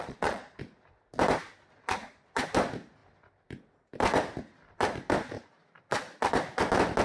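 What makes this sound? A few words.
fireworks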